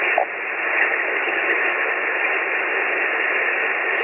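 Steady upper-sideband receiver hiss from an amateur radio transceiver's speaker, limited to a narrow voice-band range. The set is tuned to the QO-100 satellite downlink in a gap between signals.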